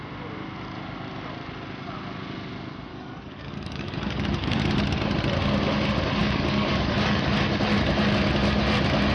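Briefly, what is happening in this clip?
An engine running steadily for the first part.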